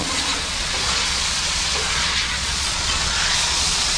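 Diced chicken thighs sizzling on a hot Blackstone steel griddle, a steady frying hiss.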